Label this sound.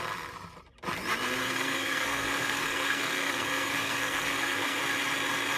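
blender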